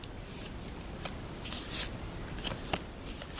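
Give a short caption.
Trading cards being handled and set down on carpet: irregular short rustles and flicks of card stock, about a dozen scattered over the stretch.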